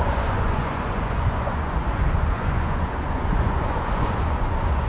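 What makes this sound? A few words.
ambience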